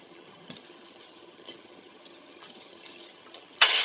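Wooden buttstock of a Winchester 1895 lever-action rifle being fitted back onto its metal receiver: a few faint clicks and taps, then one sharp knock near the end as the stock seats.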